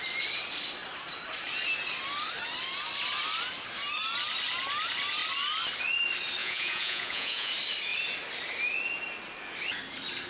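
Many birds chirping and calling at once: a dense run of short, rising and arching chirps that thin out near the end, over a steady high buzz.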